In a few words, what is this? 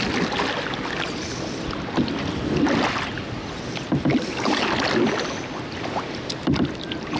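kayak paddle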